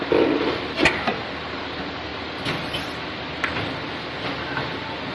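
Tyre-changing machine working a motorcycle tyre off a spoked rim: a steady mechanical running noise with a few sharp metal clicks from the bead bar and hook against the rim.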